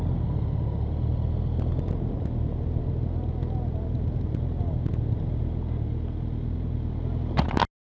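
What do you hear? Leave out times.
Motorcycle engine running, heard from a camera on the bike.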